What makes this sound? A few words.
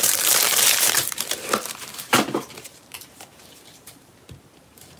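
whistling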